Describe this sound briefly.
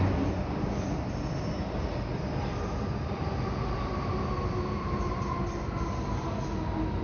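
MTR M-Train electric multiple unit running in the tunnel, heard from inside the car.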